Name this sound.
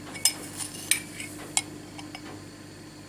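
spoon and jar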